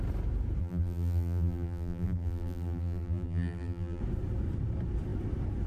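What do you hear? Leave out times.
Car driving slowly on a wet road, heard from inside the cabin: a steady low rumble of engine and tyres, with a few faint ticks.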